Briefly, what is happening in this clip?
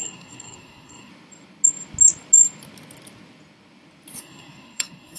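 Scattered light clicks and taps of a computer mouse and keyboard, irregular and sparse.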